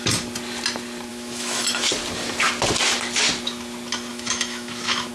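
Scattered metal clinks and knocks from handling an Arctic Cat F7 snowmobile rear suspension skid. A faint steady hum runs underneath.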